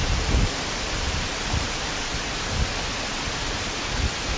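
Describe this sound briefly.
Waterfall rushing, a steady even hiss.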